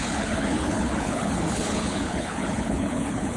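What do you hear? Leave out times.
Steady low mechanical hum of industrial machinery, with no distinct punching strokes or impacts.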